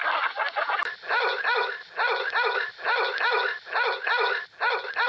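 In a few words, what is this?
dog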